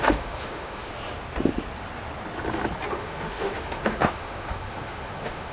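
Knocks and thumps of a person climbing over a wooden railing and jumping down: four or five sharp knocks spread out, the loudest at the start.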